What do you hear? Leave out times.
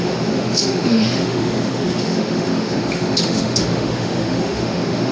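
Close-up eating sounds of shrimp being chewed.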